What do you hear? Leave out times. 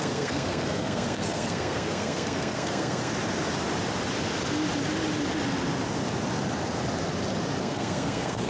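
Fast-flowing mountain river rushing over stones: a steady, even rush of water.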